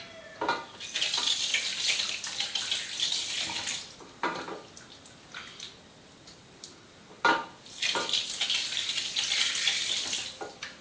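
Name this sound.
water tap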